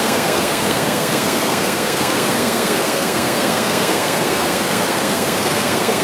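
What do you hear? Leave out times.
A rocky mountain stream rushing through white-water rapids: a steady, unbroken sound of running water.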